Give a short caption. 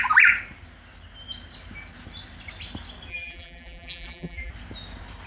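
A small bird calling.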